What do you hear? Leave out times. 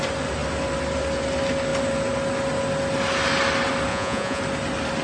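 Mono-layer LDPE blown-film extrusion line running.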